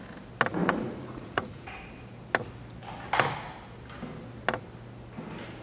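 Scattered sharp clicks and knocks, a few per second at first and then sparser, with a brief rustle a little past halfway: a bass player handling his instrument cable and plugging into a small amplifier. A faint steady low hum sits underneath.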